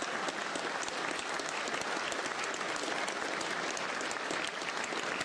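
A large audience applauding steadily in a full auditorium, a dense sustained clapping with some cheering.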